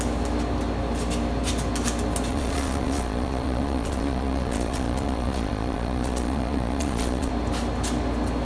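A small dog's claws clicking and scratching on a laminate floor as it scrabbles around, in irregular short clicks, over a steady low hum.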